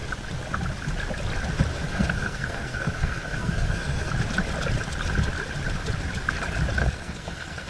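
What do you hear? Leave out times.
Hand-turned paddlewheel with fibreglass-covered pine blades churning and splashing the water under a steady low rumble.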